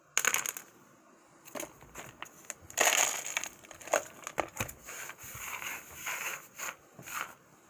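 Trail mix (nuts, seeds and M&M's) rattling and clattering into a jar and against its sides as it is dropped in by hand. A sharp clatter comes about half a second in, the loudest rattle a little past the middle, and scattered knocks after it.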